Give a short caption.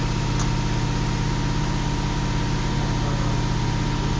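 Atelier François CE46 40-bar compressor system running: a steady, loud mechanical hum.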